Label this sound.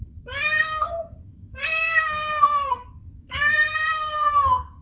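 cat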